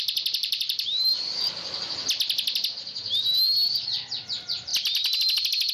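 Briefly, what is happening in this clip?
Bar-winged prinia (ciblek kristal) singing continuously and loudly.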